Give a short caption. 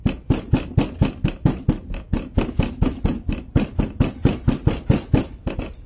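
Hammer tapping a Sony camera's metal front case frame wrapped in a folded towel.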